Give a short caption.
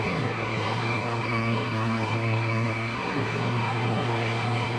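Kirby upright vacuum cleaner running while it is pushed over carpet: a steady high motor whine over a low hum.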